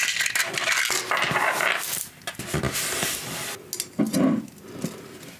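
Small beads and thin craft wire being handled at close range: rustling and light clinks as beads are picked up and threaded onto the wire, quieter near the end.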